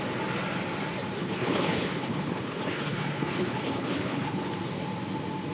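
Steady outdoor background noise of road traffic, with no single sound standing out.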